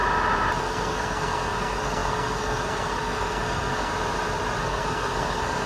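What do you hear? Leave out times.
Fire apparatus engines running steadily at a working fire, a constant mechanical drone with a fixed whine.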